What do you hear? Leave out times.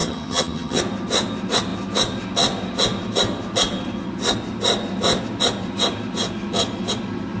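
Long-handled chisel carving an Ogatsu slate inkstone.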